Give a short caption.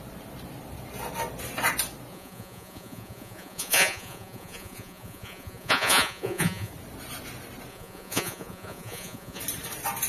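Irregular clinks, clicks and knocks of small metal screws and nuts and the light fixture's parts being picked up and handled during assembly, in scattered clusters.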